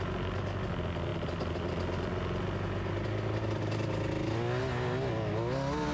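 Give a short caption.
Off-road vehicle's engine running steadily while driving over sand dunes.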